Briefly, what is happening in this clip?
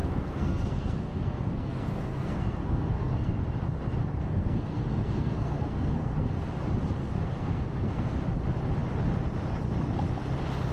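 Motorcycle engine running on the move.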